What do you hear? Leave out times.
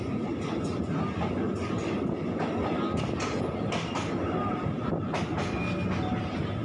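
State Railway of Thailand diesel train running, heard from on board, with its wheels clicking over rail joints.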